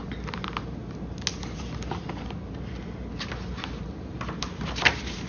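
Pages of a hardcover picture book being opened and turned by hand: faint paper rustles and light taps, scattered, a little livelier in the last couple of seconds.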